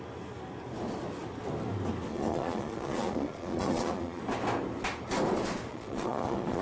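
Oxy-fuel cutting torch cutting through thick, rusty steel: a steady hiss that, from about half a second in, turns into loud, irregular sputtering and crackling, loudest near the end.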